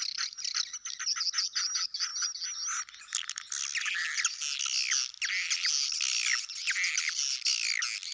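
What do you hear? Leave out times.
A dense colony of edible-nest swiftlets, adults and chicks, twittering together: many overlapping high, rasping chirps and sweeping calls, laced with rapid clicks. This is the colony-with-chicks call played in swiftlet houses to lure swiftlets in.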